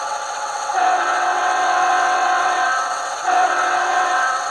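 Sound-decoder diesel air horn played through a model locomotive's small speakers: one long blast of the horn chord starting about a second in, then a second blast starting about three and a half seconds in and still sounding at the end. Under it runs the steady sound of the simulated diesel engine at full throttle.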